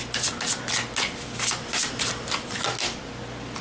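A tarot deck being shuffled by hand: a run of light, irregular card clicks and flicks, with a sharper snap about three seconds in.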